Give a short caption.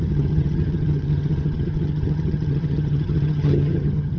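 Kawasaki ZX-10R's inline-four engine running loud, its pitch shifting a few times as the bike rolls to a stop.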